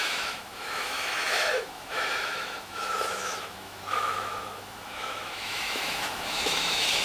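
A man breathing heavily, drawing and pushing out deep, noisy breaths about once a second.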